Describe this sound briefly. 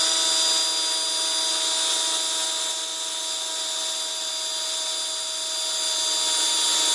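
Milwaukee cordless drill running with a steady whine as a quarter-inch bit bores through the metal skeg guard and the outboard's skeg.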